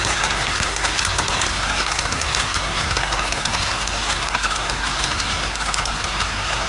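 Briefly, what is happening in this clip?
HO scale model trains running on KATO Unitrack: an E5 Shinkansen set and a freight train of tank cars and container wagons roll past together. There is a steady rumble of wheels and motors with rapid, continuous clicking of the wheels over the track.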